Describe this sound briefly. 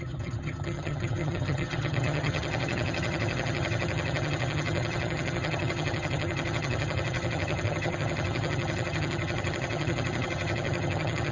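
Embroidery machine stitching at speed.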